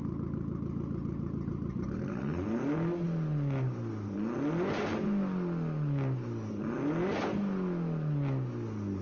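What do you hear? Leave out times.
Straight-piped Audi TT turbocharged four-cylinder, with a catless downpipe and no mufflers, running at a loud, steady idle at the exhaust tip.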